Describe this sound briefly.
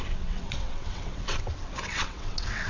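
A toddler handling and mouthing a paper greeting card: scattered soft crackles and clicks of card against hands and mouth.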